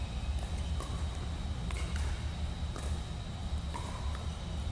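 Pickleball rally: the hollow plastic Franklin X-40 ball popping off paddles and the court, sharp pops about once a second, over a steady low hum.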